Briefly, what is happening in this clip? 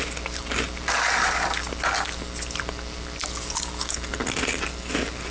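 A person biting and chewing crunchy fish-shaped cheese crackers close to the microphone: a steady run of sharp crunches, irregular in timing, over a faint steady low hum.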